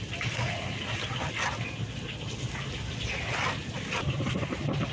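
Thick rice-flour batter being stirred constantly in a pot over heat to make it thicken: wet swishes, then a run of quick knocks against the pot near the end.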